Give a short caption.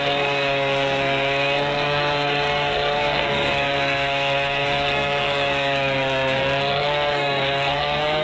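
Petrol rail saw (a two-stroke abrasive disc cutter) cutting through a steel rail.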